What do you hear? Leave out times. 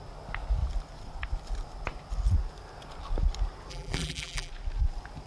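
A string of shotgun shots at varying distances across a dove field.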